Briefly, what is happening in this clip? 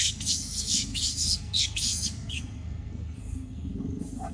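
Newborn macaque squealing.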